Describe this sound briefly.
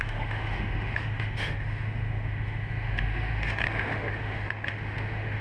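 Jeep Wrangler's 3.6-litre V6 engine running at low revs as it crawls through a muddy puddle and over rocks, the revs rising and falling a few times.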